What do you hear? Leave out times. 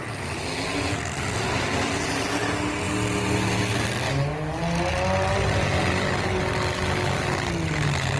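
Demolition derby cars' engines revving hard, rising and falling over and over as the wrecks push and ram each other in the mud, with a few sharp knocks of metal hits.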